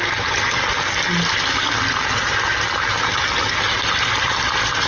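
Quince halves sizzling steadily in a frying pan as their sauce cooks down and caramelizes, with a couple of faint ticks near the end.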